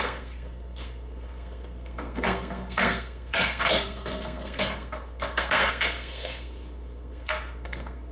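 Irregular sharp knocks and clattering of wood pieces, about a dozen in all, with the densest and loudest cluster around five to six seconds in.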